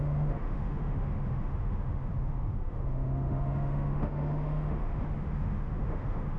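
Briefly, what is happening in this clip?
In-cabin sound of a Rover Metro running a Lotus Elise's Rover K-series four-cylinder engine, accelerating hard: the engine note climbs and drops back at each gear change several times.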